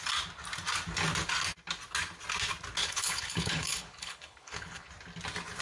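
Irregular clicks and knocks of hard plastic parts of a disassembled Nerf Vulcan blaster being handled and pressed together.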